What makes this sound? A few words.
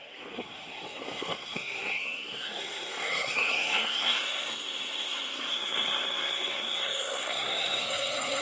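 RC helicopter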